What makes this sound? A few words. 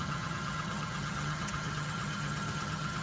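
car engine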